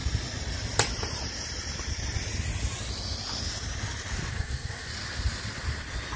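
Wind buffeting the microphone as a steady low rumble, over a faint hiss, with a single sharp click about a second in.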